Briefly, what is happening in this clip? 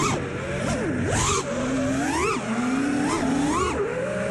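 FPV freestyle quadcopter's brushless motors and propellers whining.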